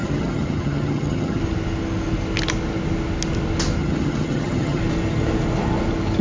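Suburban train running slowly, heard from inside its vestibule: a steady rumble with a constant hum, a few short high clicks or squeaks around the middle, and one loud knock near the end.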